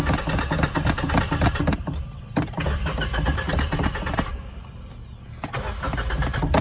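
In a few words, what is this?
car starter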